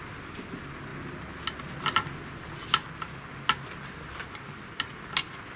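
Handling noise: a few light, sharp clicks and taps as hands shift the MDF spoilboard and its screws and fittings on a 3018 CNC router's bed, over a steady background hiss.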